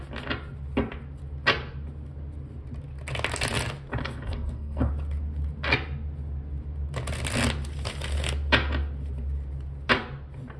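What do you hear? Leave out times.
A tarot deck being shuffled by hand: an irregular run of quick card slaps and riffles, in clusters with short pauses between them.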